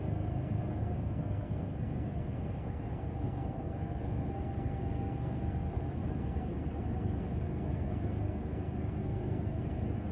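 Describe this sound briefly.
Kawasaki Mule side-by-side running steadily while driving along a gravel road: a constant engine drone with a steady whine over it, and tyre noise on the gravel.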